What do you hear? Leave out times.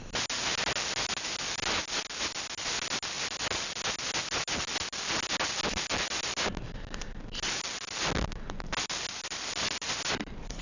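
Loud, continuous crackling static-like noise that thins out briefly several times.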